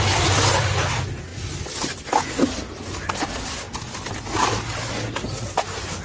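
Hands crumbling and sifting gritty sand-cement mix in a plastic tub, with a rushing hiss of grit pouring through the fingers at first, then softer rustling with scattered crunches and ticks of small lumps.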